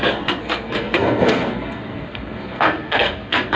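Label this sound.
trowel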